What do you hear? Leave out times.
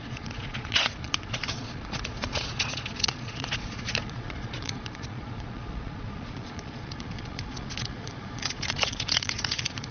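Foil wrapper of a Pokémon Fusion Strike booster pack being torn open by hand.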